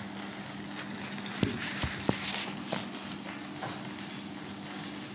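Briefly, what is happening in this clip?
Hot oil sizzling and crackling in a frying pan as diced potatoes are stirred in, with a few sharp clicks of tongs against the pan.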